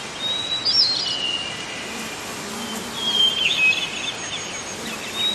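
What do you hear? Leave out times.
Birds chirping over a high pulsing buzz.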